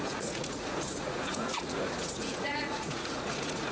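Footsteps clicking on stone paving with a murmur of distant voices. About halfway through come two brief high-pitched calls: a single up-and-down note, then a quick warble.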